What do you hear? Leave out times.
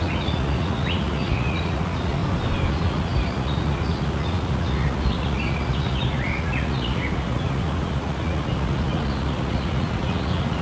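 Forest birdsong: several small birds chirping and calling in quick, scattered short notes throughout, over a steady low background rumble.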